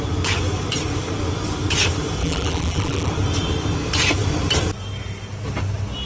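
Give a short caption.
Long metal spatula scraping and clanking against a large metal kadhai as poha is stirred.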